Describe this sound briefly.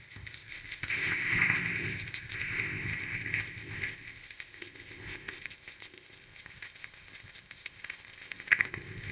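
Muffled underwater sound picked up through a camera housing.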